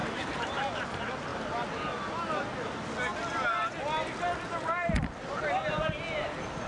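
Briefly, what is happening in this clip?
Men's voices talking indistinctly over steady outdoor noise from wind and water.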